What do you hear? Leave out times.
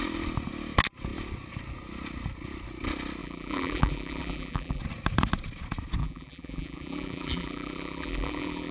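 Off-road dirt bike engine revving up and down as it is ridden hard through the trail, its pitch rising and falling with the throttle. Frequent sharp knocks and clattering rattles from the bike going over rough ground.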